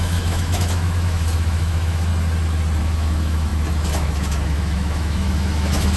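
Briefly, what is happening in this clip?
A van driving past close by.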